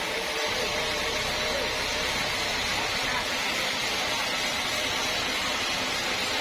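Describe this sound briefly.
Sawmill bandsaw running steadily, a continuous even machine noise while the log carriage is levered along its rails.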